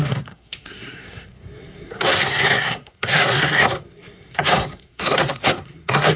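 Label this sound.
frost scraping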